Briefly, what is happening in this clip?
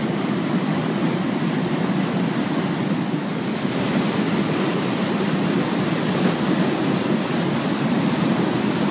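River in flood pouring over a weir.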